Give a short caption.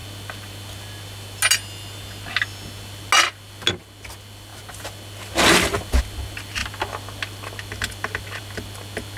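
Clicks, knocks and rattles of plastic housing parts and a screwdriver being handled as a Makita 9237CB polisher is taken apart.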